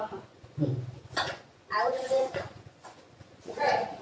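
Speech only: short bits of conversational talk with pauses between them.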